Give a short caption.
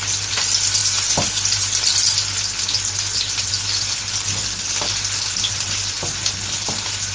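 Batter-coated mushrooms sizzling steadily as they shallow-fry in hot oil in a nonstick wok, stirred with a wooden spatula that knocks lightly on the pan a few times. A steady low hum runs underneath.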